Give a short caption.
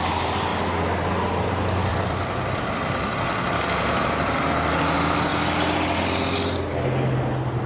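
Vintage diesel trucks driving past one after another, pulling away under load. The engine note repeatedly climbs, breaks off and climbs again as they change gear.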